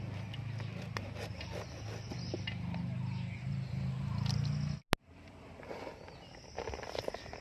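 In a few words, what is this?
insects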